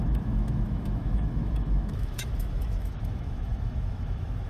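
Car driving, heard from inside the cabin: a steady low rumble of engine and road noise, with a few faint clicks and rattles.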